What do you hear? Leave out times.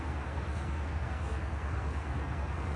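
Wind buffeting a phone's microphone: a steady, unsteady low rumble with a faint outdoor hiss above it.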